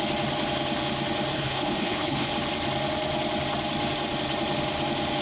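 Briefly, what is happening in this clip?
Myford ML7 lathe running steadily.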